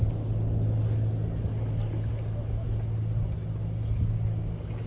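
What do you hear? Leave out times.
Steady low hum of a boat engine running, over wind and water noise, with a few sharp clicks as a spinning reel and rod are handled.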